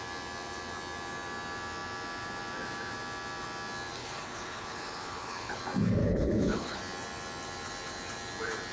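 Wahl electric hair clippers buzzing steadily while cutting a skin taper. A little past halfway through, a brief loud low rumble or bump lasts about a second.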